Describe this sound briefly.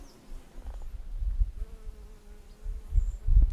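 A bee buzzing in flight.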